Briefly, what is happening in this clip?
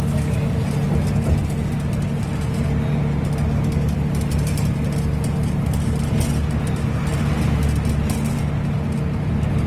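Steady engine and road drone of a moving bus heard from inside the cabin, with a constant low hum.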